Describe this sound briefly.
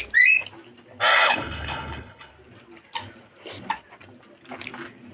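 A chicken calling.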